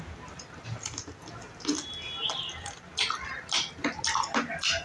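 Close-miked chewing of a handful of rice and chicken curry, with wet mouth smacks and clicks: a few soft ones at first, then a quick run of sharp, loud ones in the second half.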